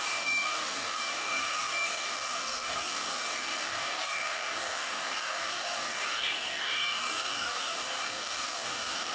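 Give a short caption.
Conair Infinite Spin hot-air spinning brush running on high: a steady rush of blown air with a thin high whine from the motor. The whine breaks briefly a few times.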